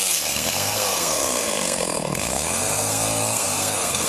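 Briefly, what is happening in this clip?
Small two-stroke chainsaw ripping lengthwise along a log.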